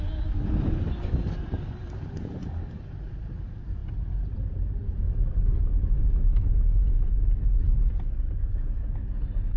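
Ford-based motorhome driving slowly through town, heard from inside the cab: a steady low engine and road rumble, rougher over cobblestones at first and getting louder about halfway through.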